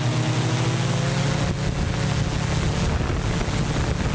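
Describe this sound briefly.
Multirotor propellers humming steadily, the pitch wavering a little.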